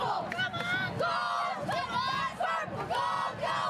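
High school cheerleaders yelling a cheer through megaphones, many voices shouting together over crowd noise.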